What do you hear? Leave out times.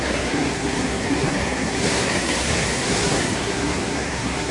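Sea surf breaking and washing over concrete breakwater blocks: a steady rush of waves.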